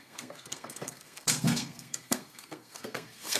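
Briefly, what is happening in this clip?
A Dalmatian dog's short vocal sounds.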